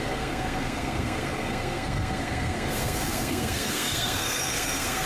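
New York City subway train with R68-type cars standing at the platform, giving off a steady idling hum with a thin constant tone. About two and a half seconds in, a high hiss of air starts and swells briefly a second later.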